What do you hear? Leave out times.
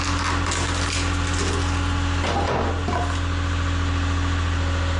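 Skid steer engine running steadily to drive the Halverson HWP 120 firewood processor's hydraulics, its note shifting as functions engage, with repeated knocks and cracks as a log is pushed through and split.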